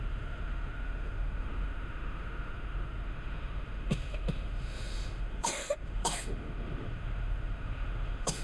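Steady low drone of a rail tie-handling machine's engine running, with a person coughing twice, about half a second apart, a little past the middle, and a few lighter coughs or throat-clearings before and after.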